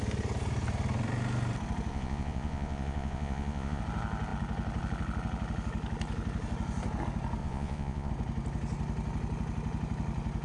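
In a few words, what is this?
ATV engine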